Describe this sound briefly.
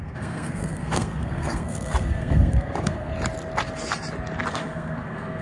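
Footsteps crunching on gravel, many irregular steps.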